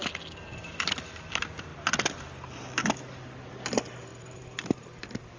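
About a dozen sharp clicks and clatters at irregular intervals, some in quick pairs, over a low steady hum.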